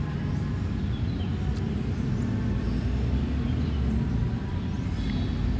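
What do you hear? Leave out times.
Steady low rumble of road traffic, with a few faint clicks and small high chirps over it.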